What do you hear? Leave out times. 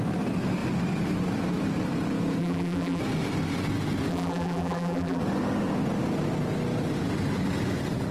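Vehicle engine and road noise while driving through a road tunnel, a steady engine hum held in by the tunnel walls.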